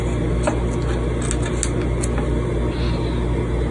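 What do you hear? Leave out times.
Light clicks and rustles of a hand picking up and handling pieces of dried sweet potato on a paper towel over a metal tray.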